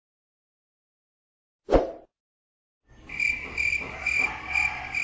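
Cricket chirping in a steady, evenly spaced pulse of high notes, a little over two a second, starting about three seconds in. About two seconds in there is a single brief thud.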